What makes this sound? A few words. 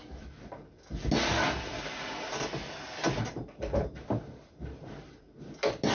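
steam iron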